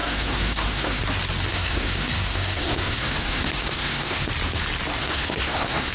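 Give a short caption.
Steady rain falling, with many separate drops heard as short ticks over an even hiss.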